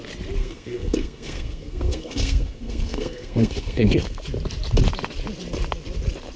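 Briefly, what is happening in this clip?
Footsteps on a dry dirt forest trail.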